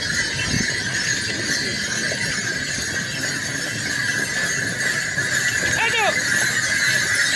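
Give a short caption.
Steady murmur of a crowd.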